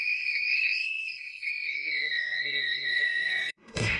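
A girl's long, very high-pitched scream, held on one note that sinks a little in pitch, cuts off suddenly near the end. A short burst of noise follows right after.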